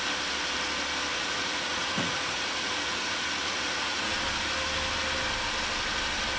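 2012 Jeep Wrangler's 3.6-litre Pentastar V6 idling steadily, warming up after its first start following an engine oil cooler replacement. One brief click about one and a half seconds in.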